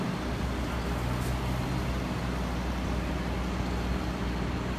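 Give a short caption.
City street traffic: a steady wash of vehicle noise with a low engine hum underneath.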